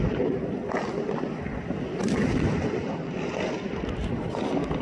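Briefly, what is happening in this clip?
Fireworks going off one after another: sharp bangs over a continuous crackling rumble of further bursts.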